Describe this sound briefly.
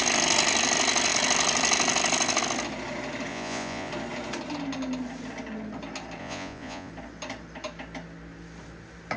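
Bowl gouge cutting into a glued-up wood blank spinning on a lathe.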